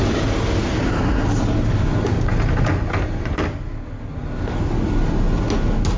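Steady low hum of a crew boat's engines and machinery running underway, carried through the hull. Several sharp clicks and knocks from a door and footsteps break into it, and the hum dips briefly about three and a half seconds in.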